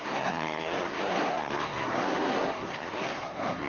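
Several 250 cc four-stroke motocross bikes racing over jumps, their engines revving up and down and overlapping.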